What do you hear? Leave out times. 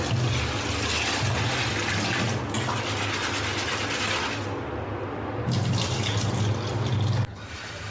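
Water running from a kitchen tap into a steel bowl of red lentils, splashing as the lentils are swirled by hand and rinsed, and as the water is poured off into the sink.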